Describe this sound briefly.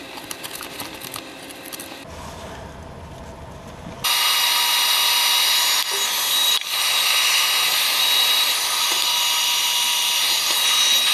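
Bosch GHG 650 LCE heat gun blowing hot air: a loud, steady fan hiss with a thin whine.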